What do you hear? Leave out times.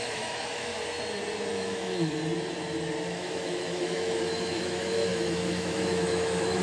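Bissell PowerForce Helix bagless upright vacuum with its 8-amp motor running while it is pushed back and forth over carpet.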